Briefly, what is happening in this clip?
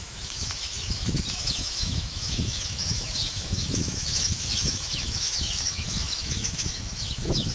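Many small birds chirping densely in the trees, with wind gusting on the microphone.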